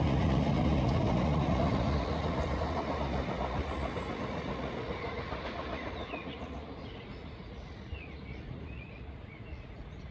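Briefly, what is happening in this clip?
Freight train wagons rumbling past on the main line.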